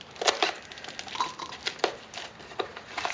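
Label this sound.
paper packing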